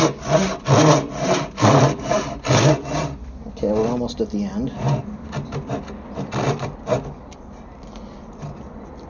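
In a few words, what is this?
hand saw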